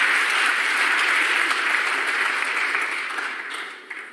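Snooker audience applauding a well-made pot, the clapping steady at first and dying away near the end.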